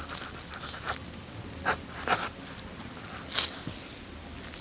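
Pen scratching across paper while writing a cursive signature, faint, with a few brief sharper strokes.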